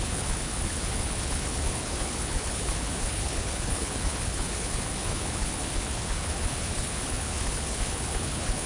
Soundscapes > Nature
2025 09 07 20h40 Gergueil in combe de poisot - Vorest valley ambience
Subject : Ambience recording of the forest. Inside a "combe" (bottom of valley) forest. Microphone was under a bolder/rock with a tree ontop a few meters from the path. Date YMD : 2025 September 08, 05h00 Location : Gergueil 21410 Bourgogne-Franche-Comté Côte-d'Or France. Hardware : Zoom H2n XY mode. Small rig magic arm. Weather : Rain. Processing : Trimmed and normalised in Audacity. Zoom was set at 6gain, added a little in post. Notes : Nothing of significance, I don't hear many animals sadly. There is a thunderstorm and heavy rain in the recording.
21410, ambiance, ambience, combe, Cote-dor, country-side, downpour, field-recording, forest, France, Gergueil, H2n, nature, night, rain, rural, Tascam, valley, XY, Zoom